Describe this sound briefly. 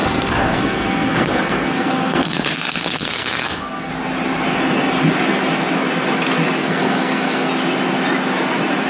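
Electric arc welding on a steel cart frame.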